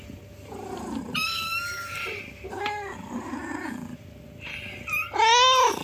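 Young kittens mewing several times in high, thin calls. The loudest and longest is an arched meow about five seconds in. A faint steady hum runs underneath.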